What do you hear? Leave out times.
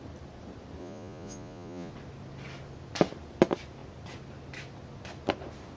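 Small steel parts of a Mauser C96 pistol's locking frame clicking and tapping as they are handled and set down.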